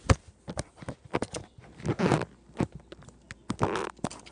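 Close handling of a packaged diecast car and the recording device: a string of sharp clicks and knocks, with two longer crinkling rustles of plastic packaging about two and three and a half seconds in.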